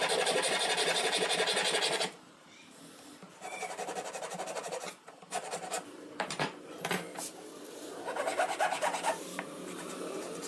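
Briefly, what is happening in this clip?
A flat metal hand file rasping a small round wooden stick, in bursts of quick back-and-forth strokes with short pauses between them.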